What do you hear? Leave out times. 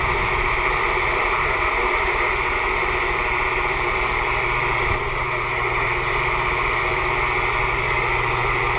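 Steady hiss and static from a Texas Ranger SSB CB radio's speaker.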